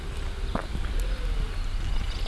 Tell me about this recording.
soundmap nrw: social ambiences/ listen to the people in & outdoor topographic field recordings